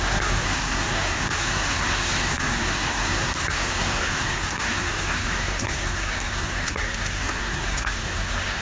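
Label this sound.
footsteps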